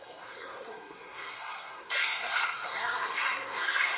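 Children's voices calling and shouting in a large, echoing room, growing louder about halfway through.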